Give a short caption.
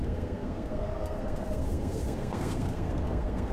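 Cabin noise inside a Ford F-150 Lightning electric pickup on the move.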